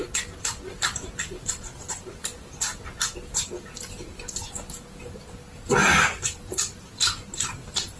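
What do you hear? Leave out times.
Close-up mouth sounds of a person eating: many short wet clicks of chewing and lip-smacking.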